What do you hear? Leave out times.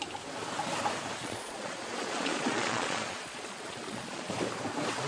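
Elephant wading through a shallow muddy stream.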